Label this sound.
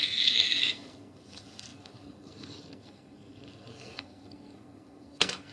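toy car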